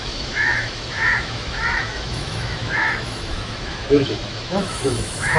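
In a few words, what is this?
crow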